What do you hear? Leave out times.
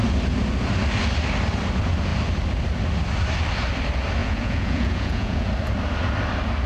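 Boeing 757-200's twin Rolls-Royce RB211 turbofans spooling up to takeoff power, a rising whine over a building roar.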